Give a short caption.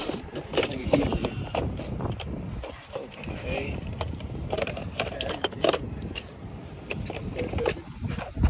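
Indistinct voices with scattered knocks and handling noise.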